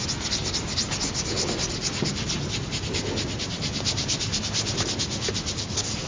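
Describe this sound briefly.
A hand rubbing briskly over the skin and hair at the back of a person's neck during a neck massage.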